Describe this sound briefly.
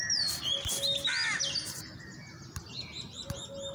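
Birds singing and calling outdoors.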